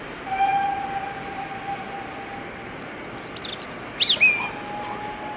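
Steam whistle of GWR 5600-class 0-6-2T tank locomotive No. 6695 blowing one steady note for about two seconds, then a shorter, quieter second blast near the end, as it signals its departure. A bird sings loudly between the two blasts, and the engine's first exhaust beats start right at the end.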